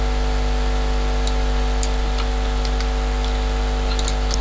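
A few faint, scattered clicks of a computer mouse in use, with a small cluster near the end, over a steady electrical hum.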